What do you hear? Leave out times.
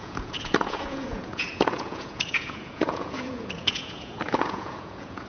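Tennis rally on a hard court.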